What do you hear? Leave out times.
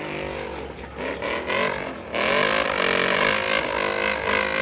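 Chevrolet Silverado pickup engine revving hard during a burnout, its tyres spinning on the pavement.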